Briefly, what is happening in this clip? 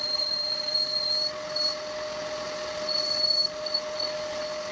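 Old metal lathe running with a steady whine while a tool cuts a bronze bushing.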